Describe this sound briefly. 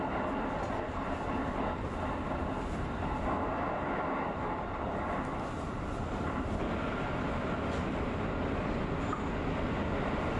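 A JR Central 313 series electric train running at speed, heard from inside the driver's cab: steady running noise of wheels on rail and motors, with occasional light clicks.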